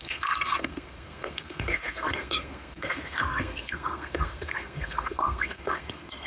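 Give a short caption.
Close-miked mouth sounds of a lollipop being eaten: wet smacks, tongue clicks and chewing at irregular intervals.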